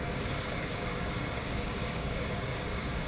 On the platform, Waiting for the train, Station broadcast messages, Binaural recordings, Zoom H4n+ Soundman OKM II